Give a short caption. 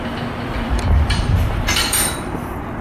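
Metal frame parts of a golf ball range picker knocking and clinking as the sections are handled, lined up and pinned together: irregular sharp clanks and clicks.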